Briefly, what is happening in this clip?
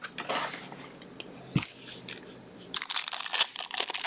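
Hands opening a hobby box of trading cards and tearing into the card packs: crackling cardboard and the crinkling, tearing of plastic pack wrappers, with many small clicks.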